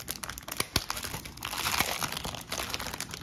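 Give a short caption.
Thin plastic packaging bag crinkling and rustling as it is handled and a clear plastic compartment case is pulled out of it.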